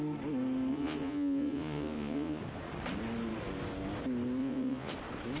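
Honda CR250 single-cylinder two-stroke motocross engine under load, holding its revs and then dipping and rising again several times as the rider rolls off and gets back on the throttle through the gears.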